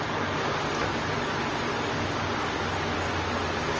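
Steady background noise: an even hiss with a low hum underneath, with no distinct events.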